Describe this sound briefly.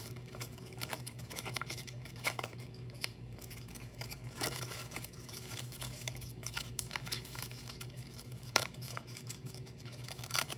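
Origami paper being folded and creased by hand: faint, irregular rustling and crinkling with scattered crisp little clicks as the paper is pressed and bent.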